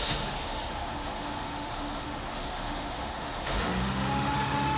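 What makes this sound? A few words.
van engine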